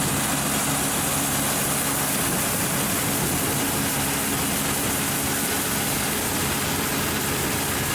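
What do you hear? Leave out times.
Kubota ER447 combine harvester running steadily as it cuts and threshes ripe rice. The engine and machinery make a constant, loud drone with steady engine tones throughout.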